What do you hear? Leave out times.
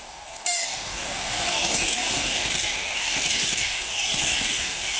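An ЭП2К electric locomotive and its double-decker passenger coaches passing close at speed. The sound builds.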